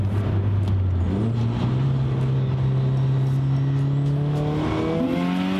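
Nissan Silvia S15 Spec R's built SR20 turbocharged four-cylinder, with a single high-mount turbo, heard from inside the cabin while driving. The engine note holds steady, steps up in pitch about a second in, and climbs steadily from about four and a half seconds in as the car accelerates.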